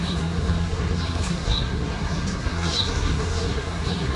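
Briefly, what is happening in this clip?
Motorcycle engine idling at a fuel station: a steady low drone that holds its pitch.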